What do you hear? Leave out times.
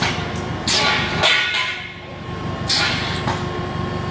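A robotic tube-bending cell running, with a Yaskawa robot arm working a SOCO SB 90x8A MRV tube bender.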